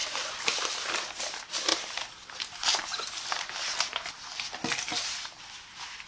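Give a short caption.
Frosted PEVA plastic shower curtain liner being handled, smoothed and folded by hand: continuous crinkling and rustling of the thin plastic sheet with many small crackles.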